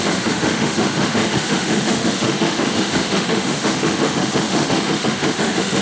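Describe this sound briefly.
Steam locomotive (USATC S160 2-8-0 No. 2251 Omaha) working hard with rapid exhaust beats, heard from the train.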